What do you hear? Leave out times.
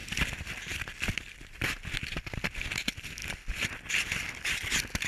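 Sled scraping and crunching through snow with the camera knocking and rattling: a dense, irregular crackle full of small knocks.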